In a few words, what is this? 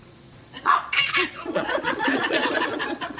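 laughter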